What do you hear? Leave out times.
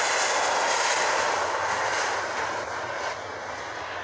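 Airbus A321-200's twin jet engines at takeoff thrust during the takeoff roll. A high steady whine rides over a rushing noise that swells as the airliner passes.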